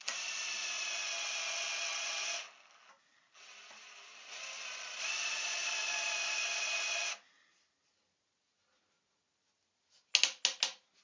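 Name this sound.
cordless drill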